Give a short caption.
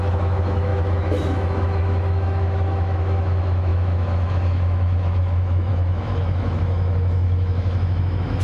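Diesel locomotive of a commuter train running with a steady low drone.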